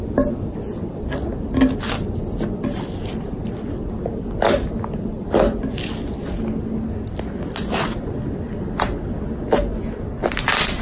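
Purple slime being kneaded by hand with instant-snow granules mixed in for a cloud slime: soft squishing with scattered sharp clicks and pops, the two loudest about halfway through and a quick run of them near the end.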